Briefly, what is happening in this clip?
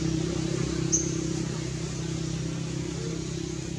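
A steady low drone of a running motor.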